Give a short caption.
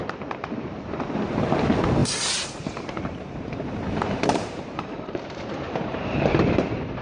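New Year's Eve fireworks and firecrackers going off all over the city: a dense, unbroken stream of overlapping bangs and crackling, with a short whistle now and then.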